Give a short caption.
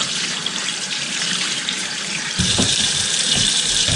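Kitchen tap running into a ceramic sink, the water splashing onto a glass lamp shade being washed.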